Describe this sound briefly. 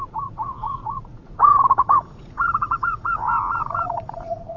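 Zebra dove (perkutut) singing.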